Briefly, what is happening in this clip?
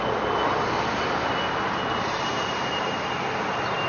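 New Flyer E40LFR electric trolleybus driving on overhead-wire power over steady road noise, its traction motor whine slowly falling in pitch as it slows into the stop.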